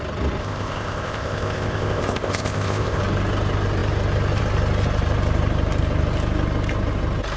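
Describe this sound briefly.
Pickup truck engine idling and running at a crawl, steady, with its note shifting abruptly a few times.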